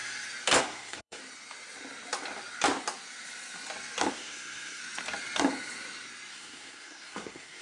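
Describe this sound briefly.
Knocks, clicks and rubbing as an undercounter ice machine's bin, ice scoop and stainless door are handled and wiped down, over a steady hiss.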